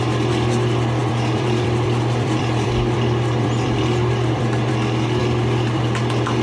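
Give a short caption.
A steady low mechanical hum, unchanging throughout.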